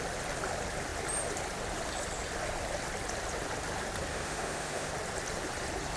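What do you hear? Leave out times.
Creek water running steadily, a faint even rush.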